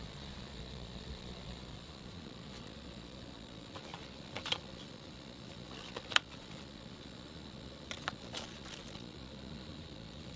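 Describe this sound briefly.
Steady low rumble of the Dassault Falcon 2000 business jet, with a faint steady whine on top.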